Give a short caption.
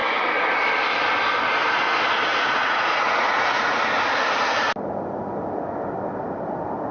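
Jet airliner engines during two landings. First a Boeing 737 touches down with a steady whine.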